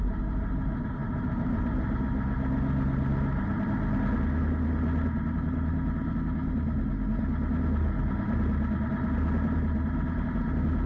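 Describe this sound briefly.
A truck's diesel engine heard from inside its cab, running loud and steady at low revs as the truck creeps forward at walking pace.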